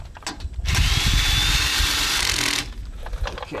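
Cordless drill with a socket in a quick chuck running for about two seconds, spinning a lug nut onto a wheel stud. A faint steady whine sits over the motor noise, and it gets louder for a moment just before it stops.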